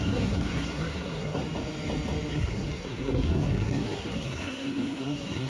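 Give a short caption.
A series of passing trains with cuts between them.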